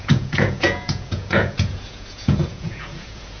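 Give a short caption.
Wooden spatula stirring chopped onion in a non-stick frying pan, knocking and scraping against the pan.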